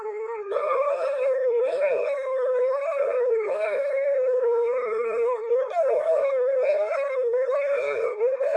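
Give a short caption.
Two Alaskan malamutes howling together, their long wavering howls overlapping almost without a break.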